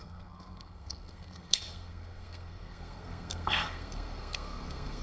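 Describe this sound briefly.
Close-up eating sounds of someone chewing and slurping spicy instant noodles.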